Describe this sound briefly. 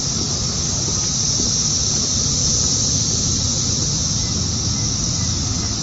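Steady, high-pitched buzzing chorus of Brood X periodical cicadas, unbroken throughout.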